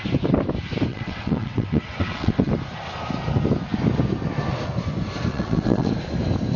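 Jet engines of a British Airways twin-engine airliner whining steadily as it passes low on final approach to land. Gusty wind buffets the microphone underneath.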